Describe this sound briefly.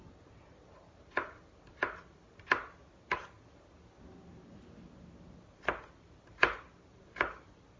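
Kitchen knife slicing chayote on a cutting board.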